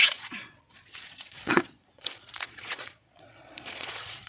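Dry bamboo leaf litter crackling and rustling as a hand rummages through it, in several separate bursts, the loudest a sharp crackle just after the start and another a little under two seconds in.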